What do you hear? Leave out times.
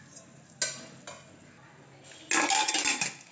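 Metal clanks and scrapes of a spoon and bowl against an aluminium pressure cooker as dal is emptied into it and the lid is fitted.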